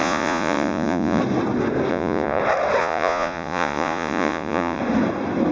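F-16 fighter jet's single turbofan engine heard in flight, a steady, loud rushing noise that wavers slowly.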